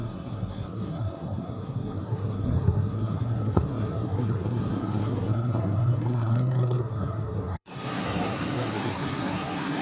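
Floodwater rushing and churning through the gates of a barrage, a steady even wash of water noise. The sound drops out for a split second about seven and a half seconds in.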